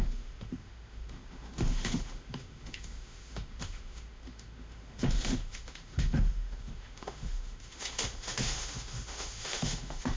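A shrink-wrapped cardboard trading-card box is handled on a table: several sharp knocks and thumps as it is picked up, cut open with a utility knife and set down. About eight and a half seconds in, the plastic shrink wrap crinkles as it is torn off.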